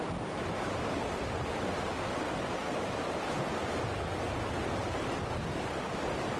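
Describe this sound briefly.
River rapids rushing steadily: a loud, even wash of whitewater pouring over rocks.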